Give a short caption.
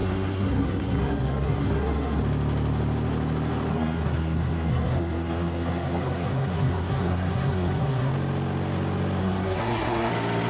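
Bell 47 helicopter's piston engine and rotor spooling up.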